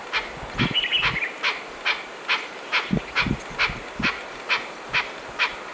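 Chukar partridge calling: a steady series of short, sharp notes about two a second, with a brief higher twitter about half a second in and a few soft low thuds.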